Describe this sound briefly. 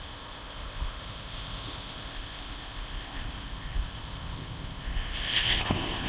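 Personal watercraft engine running steadily.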